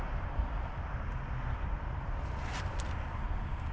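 Steady low rumble of wind buffeting the microphone, with a couple of short plastic clicks about three seconds in as the tabs of interlocking plastic deck-mat tiles are pressed into place.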